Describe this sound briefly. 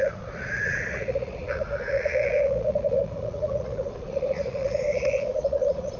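Black grouse at a lek, bubbling without a break in a low, cooing warble. Several times, harsh hissing calls cut over the bubbling.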